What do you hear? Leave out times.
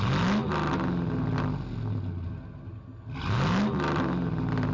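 Chevrolet Silverado Z71 V8 running a Flowmaster Super 10 chambered muffler with no catalytic converters.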